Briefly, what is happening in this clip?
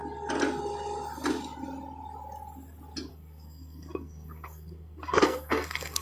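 John Deere excavator running with a steady low hum and a steady higher tone, under irregular clanks and wet knocks as it works in mud.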